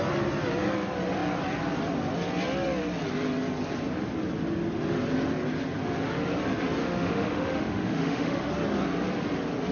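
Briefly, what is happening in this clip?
A pack of 360 sprint cars racing on a dirt oval, several 360-cubic-inch V8 engines running hard at once, their pitch constantly rising and falling as the cars lap past.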